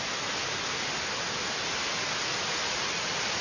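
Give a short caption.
Waterfall rushing: a steady, unbroken wash of falling water, loud enough to make talking hard.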